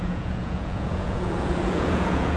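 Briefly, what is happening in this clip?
Amtrak Pacific Surfliner bilevel passenger cars rolling past close by as the train departs.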